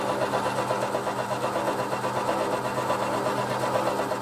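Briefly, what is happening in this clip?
Milling machine with a slitting saw cutting a slot into a steel sleeve: a steady machining run with a fast, even chatter of the saw teeth in the cut.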